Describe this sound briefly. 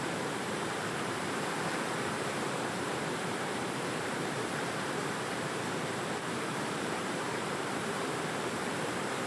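Fast, shallow river water rushing and churning steadily, an even running-water noise.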